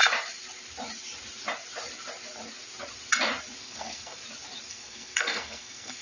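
A metal ladle stirring and scraping tomato masala around a steel kadhai, with several sharper scrapes against the pan, the loudest about half a second, three and a half and nearly five and a half seconds in. Under it the masala sizzles steadily as it fries in oil.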